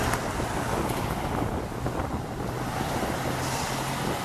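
Fire tanker's diesel engine running with a steady low drone as the truck sits at the bay door ready to roll out, with wind buffeting the microphone.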